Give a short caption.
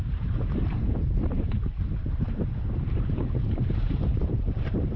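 Steady wind rumbling on the microphone over the wash of open-sea waves around a small fishing boat.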